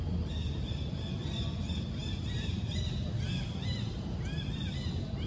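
Outdoor ambience: a steady low rumble with small birds chirping above it, short arched calls repeated many times from about half a second in.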